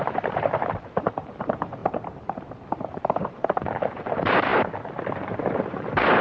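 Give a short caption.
Hoofbeats of several galloping horses in a dense, rapid patter, with about five gunshots sounding over them at intervals.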